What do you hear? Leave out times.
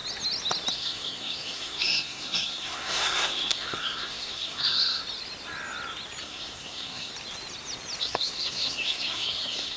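Small songbirds singing continuously, in fast, high trills and chirps.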